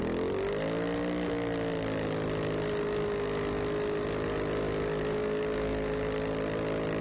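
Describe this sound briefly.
Small garden pulling tractor's engine, heard through its straight upright exhaust stack. It idles.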